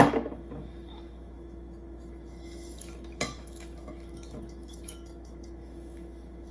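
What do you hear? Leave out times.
Metal fork and knife clinking and scraping on a ceramic plate: a long run of sharp separate taps and clicks.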